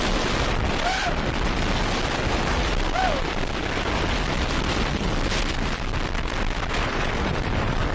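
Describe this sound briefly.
Wooden roller coaster train running at speed down the drop and through the track: heavy wind buffeting the microphone over the rumble and clatter of the wheels on the wooden track.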